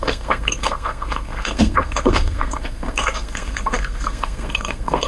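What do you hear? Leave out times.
Close-miked eating sounds of raw herring sashimi being chewed.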